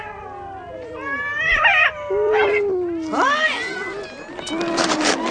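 A crowd of cats meowing at once as they clamour around someone handing out food, with overlapping calls that rise and fall. About halfway through there is one long call sliding down in pitch, and a few sharp clicks come near the end.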